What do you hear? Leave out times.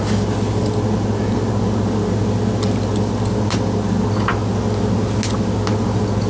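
A steady low hum, with a few light clicks of pliers working a lure wire.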